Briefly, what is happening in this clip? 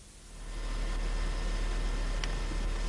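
Steady hiss with a low steady hum, the background noise of an old analogue videotape soundtrack.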